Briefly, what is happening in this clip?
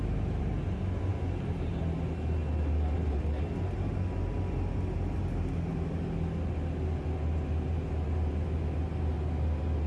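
Bus engine and road noise heard from inside the cabin: a steady low rumble.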